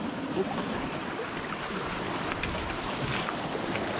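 Sea swell washing and foaming among shoreline rocks: a steady rushing of surf.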